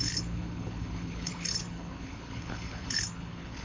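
Spinning reel on an ultralight rod being cranked in three short spells, a high metallic whirring and clicking, as a small hooked fish is reeled in.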